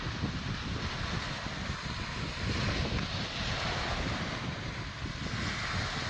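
Wind buffeting the microphone over waves breaking on a rocky shore: a steady, rumbling rush of noise.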